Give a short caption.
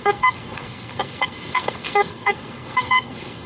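Metal detector giving about a dozen short beeps at uneven intervals as the coil sweeps over grass. The rapid chatter of signals is typical of ground packed with buried trash targets.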